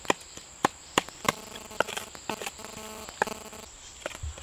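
Sharp chopping knocks, about a dozen at an uneven pace, from a blade cutting plant material. Under them run a steady low hum, which stops near the end, and a thin, steady high insect tone.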